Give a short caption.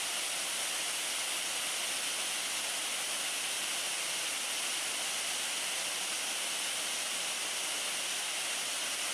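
Wide waterfall in heavy flow, its water falling over a rock ledge into a pool.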